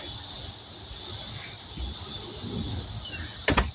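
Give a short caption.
Steady high-pitched insect chorus, a continuous even buzzing hiss.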